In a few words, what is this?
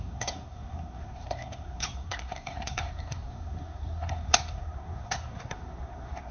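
wrench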